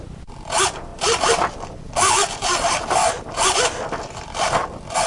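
Small RC hobby servos whirring in repeated short bursts as they drive the test airplane's control surfaces, the gear buzz rising and falling in pitch with each movement.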